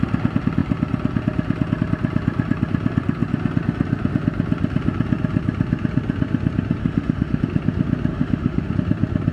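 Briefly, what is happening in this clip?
Kubota ZT120 single-cylinder diesel engine of a two-wheel tractor pulling a loaded trailer, running steadily with fast, even firing pulses.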